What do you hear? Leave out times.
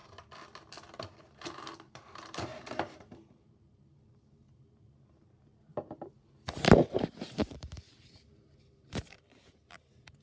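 Packaging of a diecast model airplane being worked free by hand.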